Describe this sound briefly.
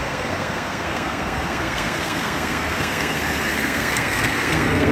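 Steady rush of a swollen, muddy river flowing over boulders below, mixed with wind on the microphone.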